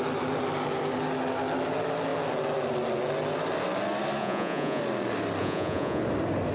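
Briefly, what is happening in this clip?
Pro stock mini truck pulling engines. First a truck runs steadily while hooked to the sled. After a cut, a truck pulls the sled at full throttle.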